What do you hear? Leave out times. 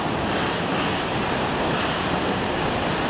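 JR Freight EH200 electric locomotive and its container wagons passing through a tunnel station.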